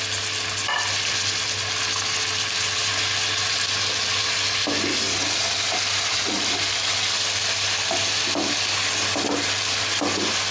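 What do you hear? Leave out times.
Chopped onions sizzling in hot oil in a kadai, a steady frying hiss that builds slightly.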